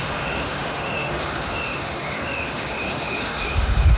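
A small bird singing faintly over quiet outdoor ambience: a series of short, high, repeated notes about twice a second, then a faster ticking trill in the second half. A brief low rumble of wind on the microphone comes near the end.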